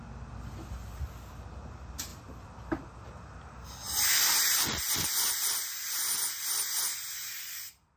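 Compressed air blasting from a hand blow gun onto the end of an outboard crankshaft, a loud rushing hiss that starts about three and a half seconds in, swells and eases a few times, and cuts off suddenly about four seconds later.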